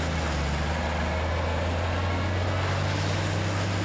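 Motor vehicle engine running steadily, a low even hum with road noise.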